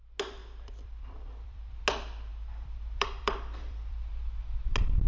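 Sharp hammer knocks on wood in a woodworking shop: a few spaced strikes, then several in quick succession about four and a half seconds in. Under them runs a low steady drone that swells louder throughout.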